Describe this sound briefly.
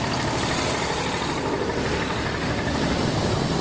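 Engines of a line of vintage tractors, grey Ferguson and red Massey Ferguson among them, driving past one after another at road speed, the engine note rising and easing as each tractor goes by.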